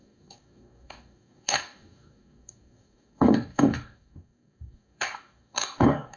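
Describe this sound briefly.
Hinged hand-held citrus squeezer clicking and knocking against a ceramic bowl while lemon and orange halves are squeezed and swapped. A few light clicks come first.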